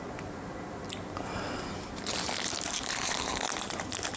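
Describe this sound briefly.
Close-miked crinkling and crunching as a chicken kofta snack wrap in its paper wrapper is handled and bitten.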